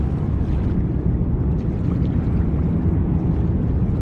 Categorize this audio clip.
Soundscapes > Urban